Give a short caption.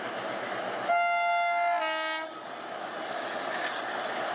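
ALCO diesel locomotives (a WDM3D leading a WDM3A) approaching with an express train, their engines chugging steadily over the noise of the running train.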